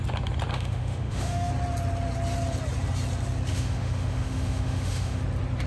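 A steady low hum with a thin stream of hot water poured from a kettle into a cup of instant noodles.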